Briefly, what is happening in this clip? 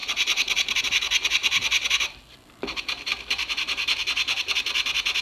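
Coin scraping the coating off a scratch-off lottery ticket in rapid, even strokes.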